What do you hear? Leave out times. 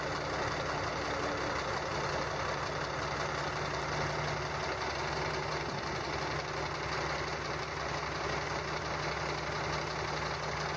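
Caterpillar 3306 10.5 L inline-six diesel engine of a Ford LT9000 dump truck running steadily and loudly.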